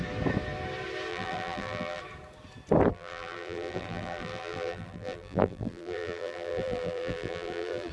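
Steam locomotive whistle blowing three long blasts, several notes sounding together as one chord. Two short, loud bursts of noise fall in the gaps between the blasts.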